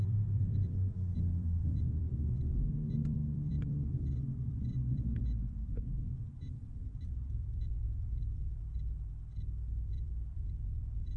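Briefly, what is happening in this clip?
Alfa Romeo Giulia Quadrifoglio's 2.9-litre twin-turbo V6 heard from inside the cabin under hard driving.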